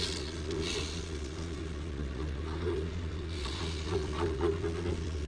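Eggs frying, bubbling in a wide pan on a propane burner, with hissy spatters about half a second in and again about three and a half seconds in, over a steady low hum that cuts off abruptly near the end.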